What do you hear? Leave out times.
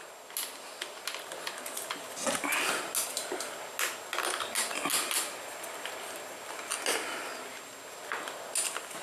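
Irregular clicks and light rattles from a scooter's plastic throttle housing being handled and seated on the handlebar while a screw is started into it.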